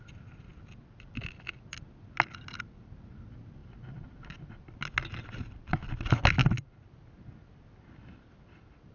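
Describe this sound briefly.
Close scraping and clattering as a hooked fish and the fishing tackle are handled.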